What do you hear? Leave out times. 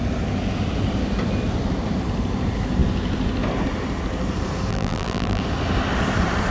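Matador ME315 crawler excavator's diesel engine running steadily while it works its boom and bucket.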